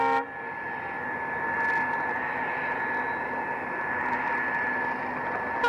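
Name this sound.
train horn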